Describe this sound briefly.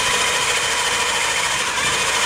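Cordless drill boring into a metal bar clamped in a vise, enlarging a hole with a bigger bit, with a steady whine.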